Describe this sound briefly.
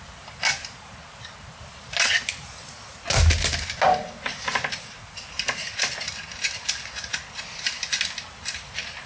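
Scattered small clicks and knocks of a hand tool and the plastic control panel being handled while a nut is taken off the circuit board.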